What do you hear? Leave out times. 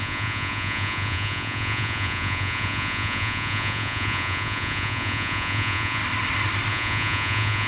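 Snorkelled ATV engine running at speed, with steady wind noise on the microphone.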